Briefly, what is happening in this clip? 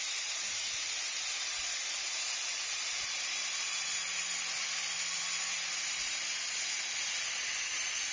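Electric rotary buffer (polisher) with a wool bonnet pad running at a steady speed, buffing polishing cream into a yellowed, scratched plastic motorcycle headlight lens. A steady, even hiss and whine from the motor with a low hum underneath.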